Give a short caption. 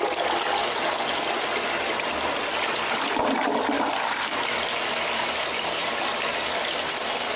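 Crane Plumbing Atlas toilet flushing: a sudden rush of water.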